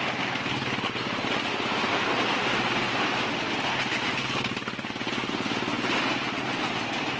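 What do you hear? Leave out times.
Motorcycle engines running loud and steady as riders circle the wall of a well-of-death stunt show.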